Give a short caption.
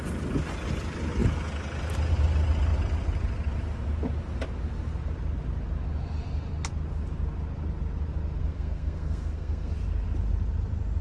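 A steady low rumble, like a van's diesel engine idling, with a few light clicks and knocks from the phone being handled.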